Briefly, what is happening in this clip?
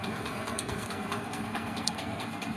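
A spoon scraping and clinking in a ceramic bowl of soup, faint scattered ticks over a steady background hum.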